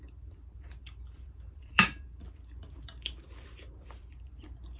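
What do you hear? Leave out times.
A person chewing and crunching food close to the microphone, with many small wet mouth clicks and smacks over a steady low hum.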